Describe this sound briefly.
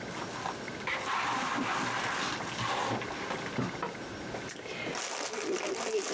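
Plastic deco mesh rustling and crinkling as it is handled, fluffed and unrolled from its rolls, with many small crackles and rubs.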